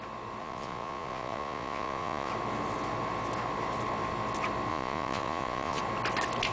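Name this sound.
whip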